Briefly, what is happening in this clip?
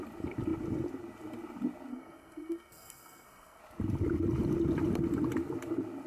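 Scuba diver breathing through a regulator underwater.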